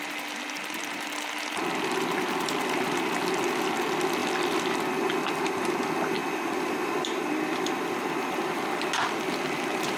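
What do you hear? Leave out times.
Broth with sotanghon glass noodles boiling in a wok, a steady bubbling hiss over a faint steady hum.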